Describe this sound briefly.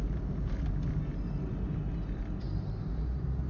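Steady low rumble of engine and tyre noise heard inside the cabin of a car driving along the road.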